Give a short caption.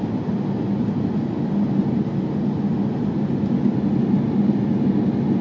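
Jeep Grand Cherokee SRT8's 6.4-litre HEMI V8 pulling under load on a track lap, heard from inside the cabin over steady tyre and wind noise.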